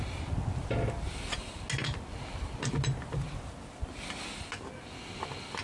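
Scattered sharp metallic clicks and ticks from a socket wrench working the wheel bolts on a van's steel wheel, with a quick cluster of clicks about one and a half seconds in.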